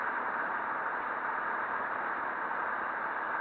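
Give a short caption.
Steady rushing wind noise over a helmet-mounted action camera on a moving KTM 400 enduro motorcycle, with no clear engine note.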